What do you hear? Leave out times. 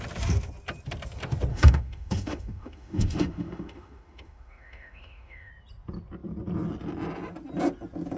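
Low wind rumble and handling noise on a phone microphone, with scattered knocks and thuds as a car's hatchback boot is looked over.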